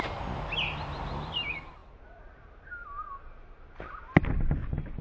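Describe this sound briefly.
Compound bow shooting a heavy arrow into a block of ballistic gel.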